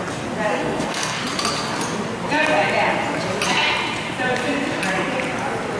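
Indistinct voices of people talking in the background of a large gym hall, with a few light knocks or clicks.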